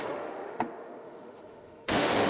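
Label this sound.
rifle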